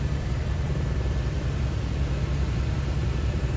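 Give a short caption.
Helicopter in flight heard from inside the cabin: a loud, steady low drone from the rotor and engine, with a faint high whine held throughout.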